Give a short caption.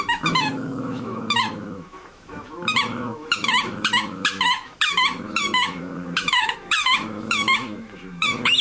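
A Prague ratter growling as it chews a squeaky plush toy, the toy squeaking rapidly over and over.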